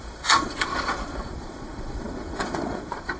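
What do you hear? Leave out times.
Metal camping mug handled and set down on a portable gas stove.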